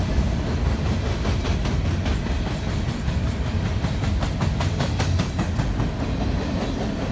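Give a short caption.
Covered hopper cars of a CSX freight train rolling past close by: a steady rumble of steel wheels on rail.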